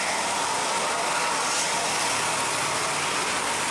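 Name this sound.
bus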